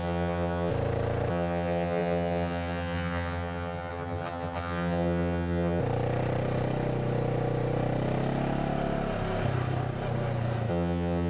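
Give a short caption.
Honda Rebel 500's 471 cc parallel-twin engine running steadily while the bike is ridden.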